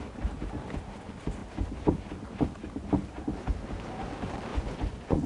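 Irregular soft thumps and pats of hands shaping and pressing bread dough on a wooden board, over a low rumble of wind on the microphone.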